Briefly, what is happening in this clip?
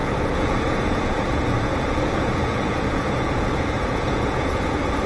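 Steady cab noise from a Scania S520 V8 lorry on the move.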